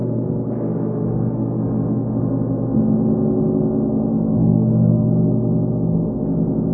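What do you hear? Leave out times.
Large hanging gongs, one of them a Paiste, played softly with a soft-headed mallet.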